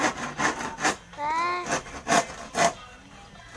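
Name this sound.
rubbing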